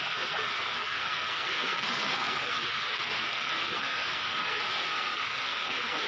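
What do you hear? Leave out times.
Steady rush of a small waterfall and the rocky stream below it.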